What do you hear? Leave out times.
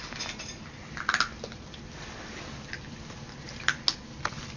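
Boston Terrier puppy eating from a stainless steel bowl: irregular sharp clinks and clicks against the metal bowl.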